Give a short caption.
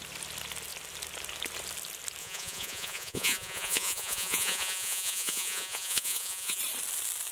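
Sliced onions frying in hot oil in a wok.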